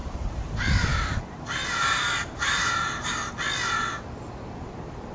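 American crows cawing: about five harsh caws in quick succession, running together between a half and four seconds in.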